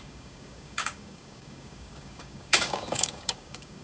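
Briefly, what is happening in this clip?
A few scattered computer keyboard keystrokes.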